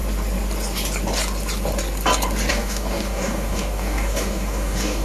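A dog chewing pieces of apple: faint, irregular crunching clicks.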